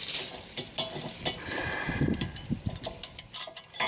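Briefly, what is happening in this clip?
New rear brake pad on a Toyota Avensis T27 being pushed into the caliper bracket: its steel backing plate clicks and clinks against the metal bracket in a string of short, irregular knocks.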